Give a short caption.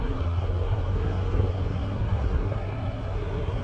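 Motorcycle engine running at road speed, with tyre noise on a gravel road.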